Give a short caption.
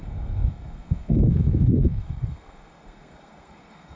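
Near-quiet open countryside: a faint steady background with a few faint ticks.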